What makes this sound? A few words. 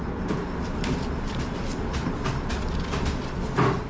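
background noise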